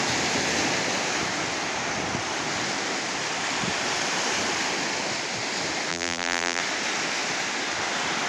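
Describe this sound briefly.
Sea surf washing onto a beach in a steady, slowly swelling rush, with wind buffeting the microphone.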